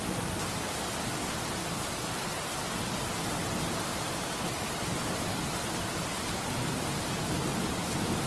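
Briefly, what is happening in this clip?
Heavy rain pouring steadily, a dense even hiss of drops on a hard surface.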